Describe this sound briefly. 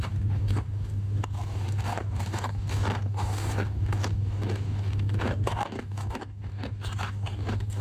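Crushed ice being bitten and chewed close to the microphone: a dense, irregular run of loud crunches and crackles. A steady low hum runs beneath.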